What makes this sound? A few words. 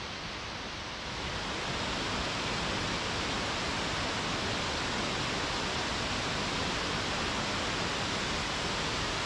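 waterfall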